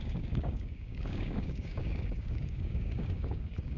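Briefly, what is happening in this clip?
Wind buffeting the microphone on a moving mountain bike, with many small knocks and rattles from the bike rolling over rough trail.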